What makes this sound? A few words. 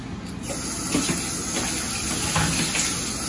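water tap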